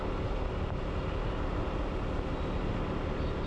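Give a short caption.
Vehicle under way at a steady pace on the road: the engine runs evenly with a few faint steady tones, over a constant wash of road and wind noise.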